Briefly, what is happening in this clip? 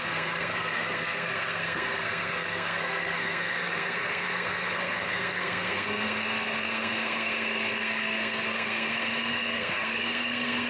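Osterizer countertop blender motor running, grinding a thick turmeric and whole scotch bonnet pepper paste with little water.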